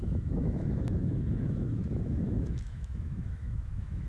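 Wind buffeting the microphone outdoors: a loud, uneven low rumble with a faint click about a second in.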